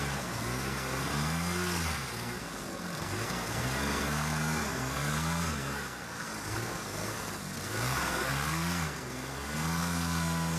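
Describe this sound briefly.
Vintage John Deere snowmobile's two-stroke engine heard from the rider's seat, revving up and down over and over as the sled works through deep powder snow.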